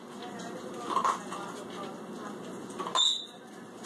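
Pet food bowl clinking on a tile floor: two sharp clinks about two seconds apart, the second louder with a brief high ring, over a steady low rustle.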